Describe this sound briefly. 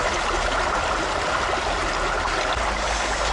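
Shallow mountain river flowing over rocks: a steady rush of running water with trickling close by.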